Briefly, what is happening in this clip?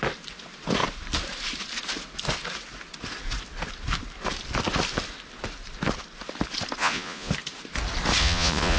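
A hiker's footsteps on a steep dirt trail strewn with dry leaves: irregular steps, crunches and scuffs as he picks his way down.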